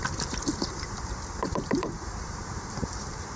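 Water sloshing in a plastic gold pan, with a few sharp knocks and taps against the plastic: a quick cluster of four about halfway through and one more near the end.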